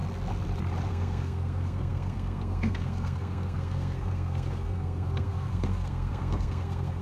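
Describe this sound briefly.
Boat engine running steadily at trolling speed, with water noise and a few faint clicks.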